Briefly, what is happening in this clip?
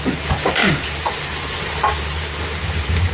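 Kitchen items being handled: a few scattered knocks and clinks of containers and utensils.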